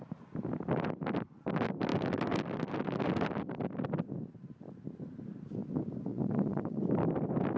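Strong, gusty wind buffeting the phone's microphone, loud and uneven, rising and falling in gusts, as a thunderstorm approaches.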